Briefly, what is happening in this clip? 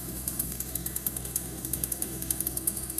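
Engine idling steadily on a homemade firewood processor between cuts, with the mounted chainsaw not cutting.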